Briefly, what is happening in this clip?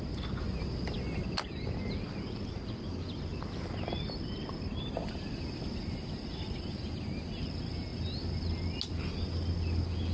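Insects keeping up a steady high-pitched drone.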